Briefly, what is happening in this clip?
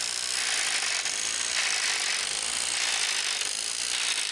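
Working RC model wood chipper running steadily, a continuous mechanical whir with rattling as branches are chipped.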